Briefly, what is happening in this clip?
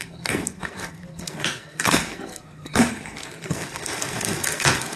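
Scissors snipping through plastic packing tape and cardboard on a parcel.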